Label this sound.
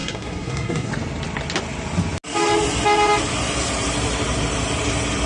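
car horn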